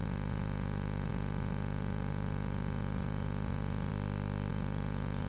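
Low, steady electrical mains hum with a faint hiss underneath, unchanging throughout.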